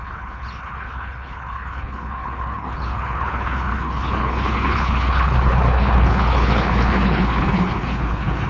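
A motor vehicle passing, its low rumble swelling to a peak about two thirds of the way through and then fading, over faint scattered bird chirps.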